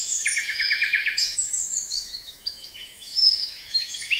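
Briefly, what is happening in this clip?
Songbirds singing: several overlapping songs of quick, high trills and chirps, with a few brief lulls.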